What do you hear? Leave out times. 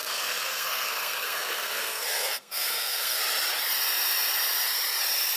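Handheld butane gas torch running with a steady loud hiss as it heats a metal ball in a bowl of corn kernels.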